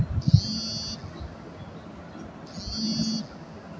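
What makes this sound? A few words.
squeak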